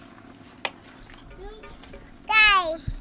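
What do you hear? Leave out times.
A toddler's voice.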